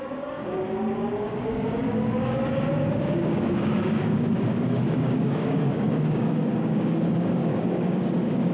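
UTDC ICTS Mark I rapid-transit train accelerating away from the platform. Its linear induction motor drive gives a whine of several tones that rises steadily in pitch, over a rumble that grows as the cars roll past.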